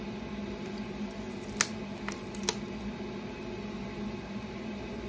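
Masking transfer tape being picked and peeled off a laser-scored painted plywood round with a weeding tool: a few faint sharp clicks, three close together about two seconds in and one more near the end, over a steady low hum.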